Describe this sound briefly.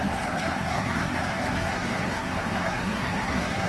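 Diesel engine of earthmoving machinery running steadily, its engine speed shifting up and down a few times.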